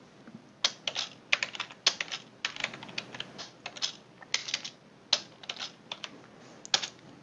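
Typing on a computer keyboard: a run of quick, irregular keystrokes starting about half a second in and stopping near the end.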